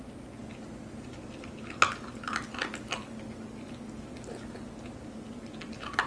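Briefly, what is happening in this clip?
Bernese mountain dog puppy eating small dry dog-food pieces from a hand, chewing and crunching them.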